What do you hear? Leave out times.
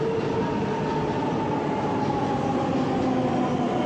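A metro train pulls into an underground station and brakes to a stop, with rail and wheel noise. Its motors whine in several tones that slide down in pitch as it slows.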